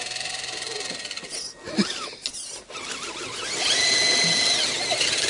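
Honcho RC crawler's electric motor and gear drivetrain whining as the truck crawls, with a few clicks partway through. About three and a half seconds in, the whine gets louder and holds a steady high pitch.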